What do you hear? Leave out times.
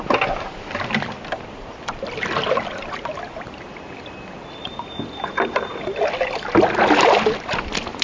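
A 5-gallon plastic pail dipped into a stream and filling: water sloshing and gurgling into it.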